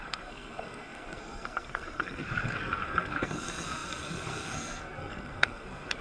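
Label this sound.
scuba bubbles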